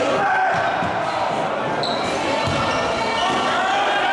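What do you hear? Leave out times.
A basketball bouncing on a gym's hardwood court during play, with irregular thuds under steady crowd voices and shouting that echo in the hall.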